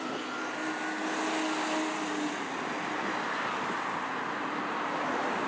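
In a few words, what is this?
fire truck siren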